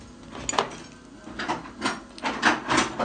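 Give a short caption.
Handling noises.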